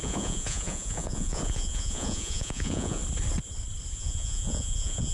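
Crickets and other night insects trilling steadily at a high pitch, with scattered close knocks and thumps over a low rumble.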